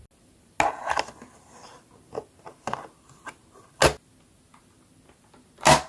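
Plastic clicks and snaps of a transparent portable cassette player being handled and loaded with a tape: a cluster of small clicks about half a second in, scattered light ticks, a sharp snap a little past the middle, and the two loudest snaps near the end.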